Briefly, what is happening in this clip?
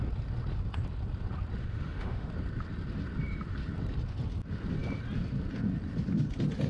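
Wind buffeting the microphone.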